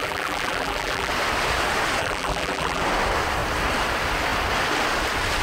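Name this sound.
waves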